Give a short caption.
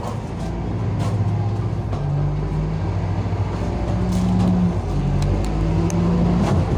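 A low engine hum whose pitch wavers up and down.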